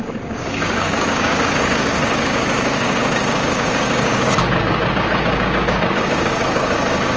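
1985 Mazda T3500 truck engine idling in neutral with the exhaust brake applied by the auxiliary engine heater switch, building back pressure so the engine warms up faster. A steady idle heard from beside the truck, growing louder about half a second in, with a brief change in its sound between about four and a half and five and a half seconds in.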